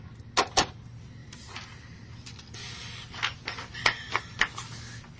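Sharp clicks and knocks of a desk phone and papers being handled, with a brief rustle of paper near the middle, over a steady low hum.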